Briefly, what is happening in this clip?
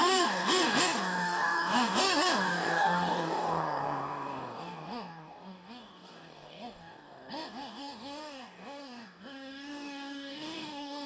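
HPI Trophy Truggy 4.6 nitro RC truggy's small two-stroke glow engine revving up and down as it is driven over gravel, its pitch rising and falling with the throttle. It swells loud several times and drops fainter between, as the truggy comes near and moves away.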